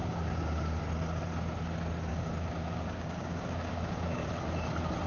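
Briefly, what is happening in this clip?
Tracked rice combine harvester's diesel engine running steadily at working speed, with the clatter of its cutting and threshing gear over a deep, even engine hum.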